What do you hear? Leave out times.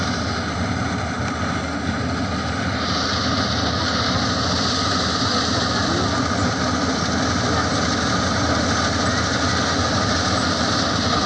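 Combine harvester running steadily under load as it cuts and threshes standing rice, a constant dense mix of diesel engine and threshing machinery.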